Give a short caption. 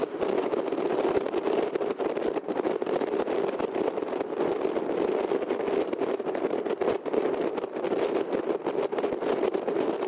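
A car driving steadily along a road: continuous road and engine noise with a fine crackle running through it.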